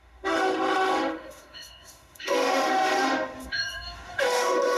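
Air horn of a CSX GE ES44AC locomotive sounding three separate blasts of about a second each, a chord of several notes, as the freight train approaches. The third blast is still going at the end.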